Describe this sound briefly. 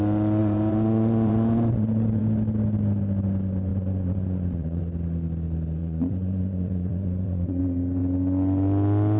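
BMW R1250GS Adventure's boxer-twin engine working hard: it accelerates in several runs with the pitch climbing, drops sharply at each gear change.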